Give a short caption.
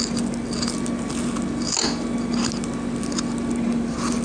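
Thin boning knife working along a rabbit's rib bones, with soft wet squishing and crunching of meat and cartilage and a few short sharp clicks.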